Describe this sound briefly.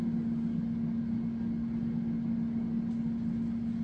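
An electric kitchen appliance's fan motor humming steadily: one unchanging low tone with a rushing noise under it.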